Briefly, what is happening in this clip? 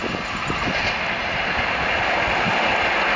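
Madgaon Rajdhani Express running away at about 100 km/h: a steady rushing roar of its wake and rolling wheels.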